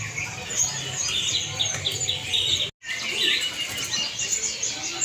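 A dense chorus of many caged small songbirds chirping and twittering together, lots of different calls overlapping. The sound cuts out completely for an instant a little past halfway, then the chirping carries on.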